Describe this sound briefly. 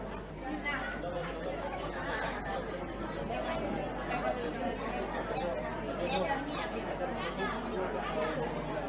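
Indistinct chatter of many people talking at once in a large hall, with no single voice standing out.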